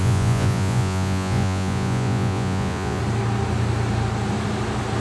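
Car engines idling steadily, a low hum.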